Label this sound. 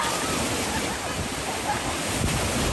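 surf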